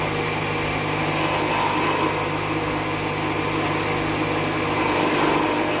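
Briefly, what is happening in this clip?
Small gasoline engine running a forage chopper as it chops forage and blows it into a plastic silage bag.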